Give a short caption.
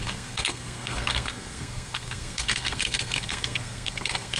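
Typing on a computer keyboard: quiet, irregular runs of key clicks, over a faint steady low hum.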